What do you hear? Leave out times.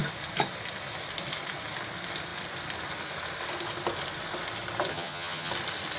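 Onions and ginger-garlic paste frying in butter in a non-stick pan, sizzling steadily as tomato puree is poured in and stirred with a wooden spatula. Scattered light knocks of the spatula against the pan come through the sizzle.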